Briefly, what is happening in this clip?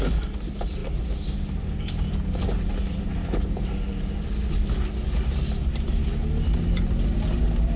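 Ford Bronco's engine running at low, varying revs while crawling over a rocky dirt trail, with a heavy low rumble and clattering as the vehicle jolts over stones.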